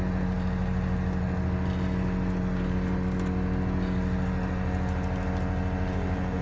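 Fishing boat's engine running steadily, a constant loud drone with a fixed pitch.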